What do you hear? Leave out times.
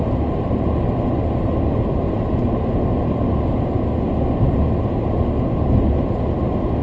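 Steady road and engine noise inside a car's cabin at highway speed, a low drone that holds level throughout.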